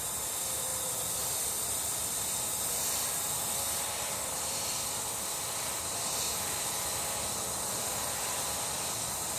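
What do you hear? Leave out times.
Gravity-feed airbrush spraying thinned lacquer paint, a steady hiss of air.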